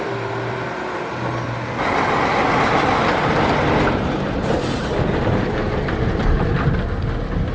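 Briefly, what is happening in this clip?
Heavy diesel dump trucks and earthmoving machinery running on a dirt site.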